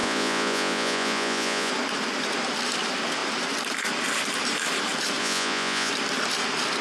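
Steady outdoor background hiss, with a couple of short crackles of dry leaves, about three and a half and four and a half seconds in, as a baby macaque crawls over them.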